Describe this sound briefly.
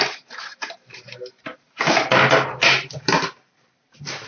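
Card packaging being handled: irregular rustles, scrapes and knocks as an Upper Deck Premier metal tin comes out of its cardboard box.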